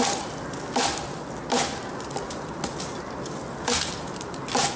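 Thick 8 mm Camillus Carbon V kukri chopping into the end of a wooden stick to sharpen it to a point. Five sharp chops: three in the first two seconds, then two more near the end.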